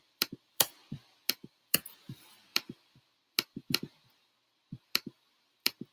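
A dozen or more single sharp computer pointer clicks at an irregular pace, with a short pause about four seconds in, as items are selected and deleted on a screen whiteboard.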